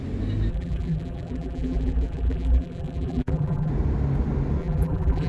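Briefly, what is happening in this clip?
Car interior noise while driving on a city highway: a steady low engine and road drone whose low hum steps up and down in pitch.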